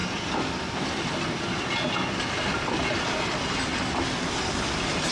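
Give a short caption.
Small electric locomotive and van rolling slowly past at low speed: scattered sharp knocks from the wheels and running gear over the track, under a steady rumble.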